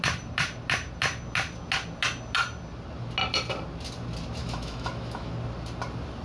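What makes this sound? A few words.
hammer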